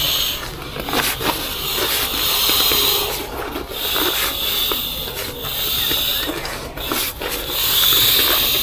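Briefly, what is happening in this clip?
Air hissing out through the open valve of a self-inflating sleeping mat in several spurts as it is rolled up and pressed down to deflate it, with rustling of the mat's fabric.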